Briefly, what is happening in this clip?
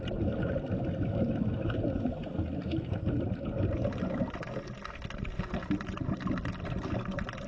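Muffled underwater noise picked up by a camera below the surface.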